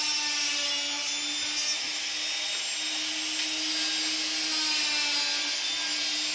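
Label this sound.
router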